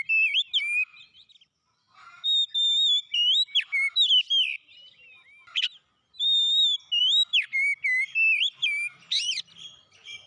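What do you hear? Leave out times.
Oriental magpie-robin singing.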